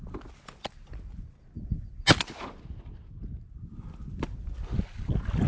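A single shotgun shot about two and a half seconds in, loud and sharp, with a short ringing tail after it.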